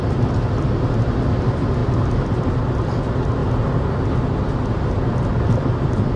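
Steady road noise inside a BMW car's cabin cruising on the motorway at about 130 km/h: a constant low hum and rushing of tyres and wind, with no change in pitch.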